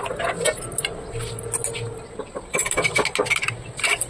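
Scattered light clicks and taps of small glass tumblers being handled and set down on a stainless steel plate, a cluster of them about three seconds in.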